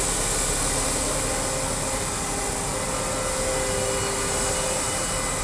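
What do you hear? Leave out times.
Krone BiG X 650 forage harvester running steadily under load as it chops maize, mixed with the engine of the tractor pulling the silage trailer alongside.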